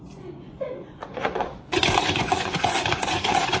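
A metal whisk stirring fast in a plastic mixing bowl: a rapid, dense clatter of clicks and scrapes that starts about halfway through after a quieter start.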